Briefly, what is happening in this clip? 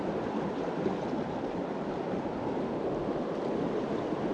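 Fast, shallow river riffle rushing steadily over stones.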